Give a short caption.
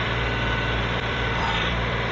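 Compact diesel tractor engine running steadily while its front-loader grapple moves a large pine log onto a sawmill bed.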